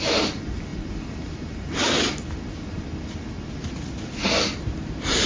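Small white curly-haired dog sneezing: four short, sharp sneezes, the second the loudest.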